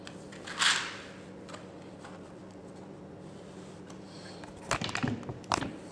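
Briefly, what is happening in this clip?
Hands handling a laptop motherboard in its plastic base.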